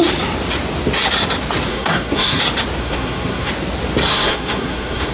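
Felt-tip markers squeaking and scratching on paper in many short, quick strokes, drawing small stitch marks. The sound is faint.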